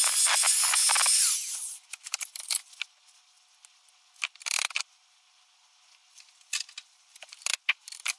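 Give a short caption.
Angle grinder cutting and grinding a steel part in a vice, in three bursts.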